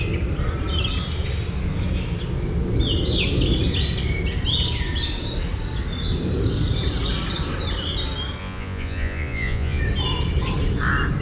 Soundscapes > Nature
A recording in a garden, in the evening at a local B&B.
animals, birds, cumbria, district, farm, filed, garden, lake, recording